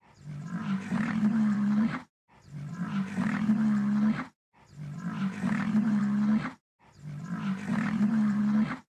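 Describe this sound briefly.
A large animal calling.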